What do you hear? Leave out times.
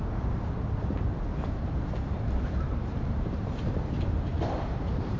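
City street traffic.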